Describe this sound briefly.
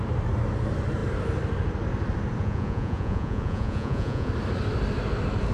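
Motorcycle engine running under way through city traffic.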